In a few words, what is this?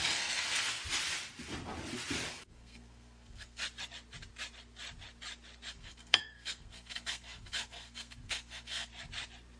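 grater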